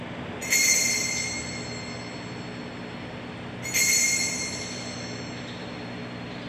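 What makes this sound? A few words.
altar bell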